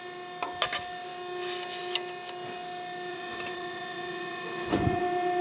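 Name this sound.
hydraulic pump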